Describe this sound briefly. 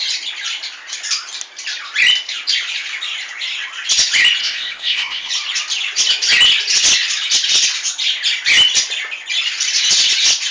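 Cockatiel chick calling almost without pause in high, harsh, rasping calls. Sharp clicks and knocks come in scattered through it.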